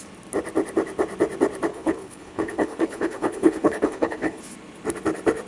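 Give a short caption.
A coin scratching the coating off a lottery scratch-off ticket.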